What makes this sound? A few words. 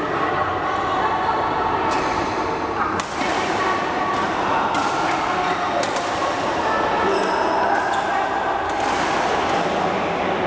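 badminton racket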